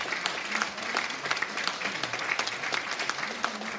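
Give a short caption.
Audience applauding.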